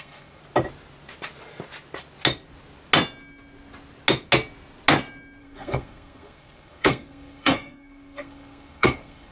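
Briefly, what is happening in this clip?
Hammer blows on a Holden Commodore tailshaft's centre bearing, clamped in a vise, knocking the old bearing off the shaft. About two dozen sharp metal strikes.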